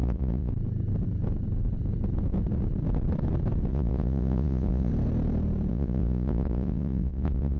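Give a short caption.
Suzuki Burgman 400 maxi-scooter under way on the road: loud, steady wind buffeting on the camera's microphone over the scooter's engine and road noise.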